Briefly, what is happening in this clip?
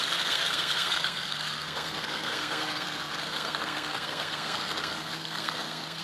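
Motor and propeller of an FPV model airplane in flight, picked up by its onboard camera: a steady drone that shifts a little in pitch, over the rush of air past the airframe.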